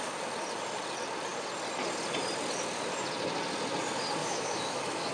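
Distant diesel locomotive approaching slowly, a steady engine rumble, with birds chirping over it.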